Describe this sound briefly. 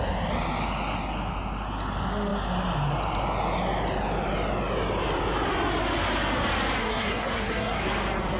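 Radio-controlled model jet flying past and climbing overhead, its engine making a loud steady rush whose pitch sweeps up and down as it passes.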